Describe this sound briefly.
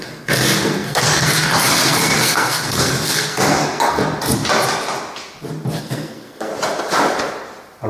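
A metal scraper cutting back hardened expanding foam in a hole in a plaster ceiling, making irregular crunchy scraping strokes and light taps.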